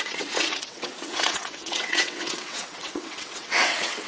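A German shepherd nosing and pawing a weighted plastic Kong Wobbler treat toy across carpet, with sniffing and a run of soft, irregular scuffs and knocks.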